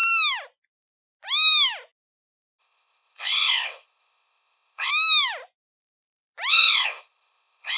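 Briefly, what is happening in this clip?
Kitten meowing over and over.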